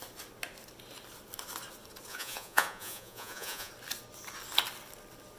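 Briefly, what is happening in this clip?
Small cardboard box and its packaging being handled and opened: scattered light clicks and rustles as the lid and insert are worked.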